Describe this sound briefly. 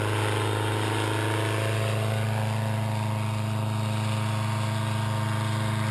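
Paramotor's two-stroke engine and propeller running at steady power as it flies low passes.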